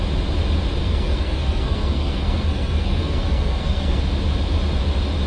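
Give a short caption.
Steady flight-deck noise of an Airbus A320 in flight: an even airflow rush with a deep rumble underneath and a faint high-pitched tone.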